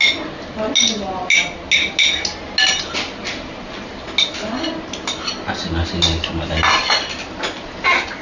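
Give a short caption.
Metal spoons clinking and scraping against plates and a bowl while people eat, in irregular sharp clinks.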